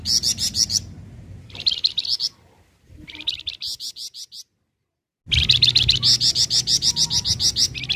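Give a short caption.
Caged flamboyan songbird singing in full voice.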